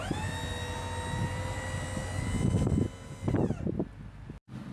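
Truck liftgate's electric hydraulic pump motor whining as the platform is raised: the whine climbs quickly in pitch as the motor spins up, holds steady for about three seconds, then stops. A few low thumps come near the end, over a steady low engine hum.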